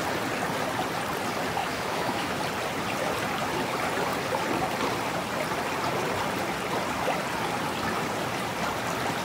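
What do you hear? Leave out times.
Shallow mountain creek babbling over stones and gravel: a steady, unbroken rush of running water.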